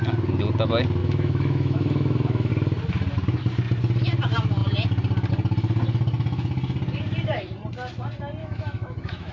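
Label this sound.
engine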